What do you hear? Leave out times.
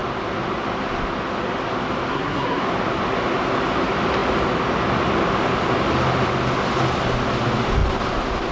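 Honey bee colony buzzing: a dense, steady hum from thousands of bees on the exposed comb, growing gradually louder.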